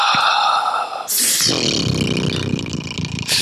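A man's long, breathy sigh close to the microphone, then a low, drawn-out voiced groan as he ponders the question.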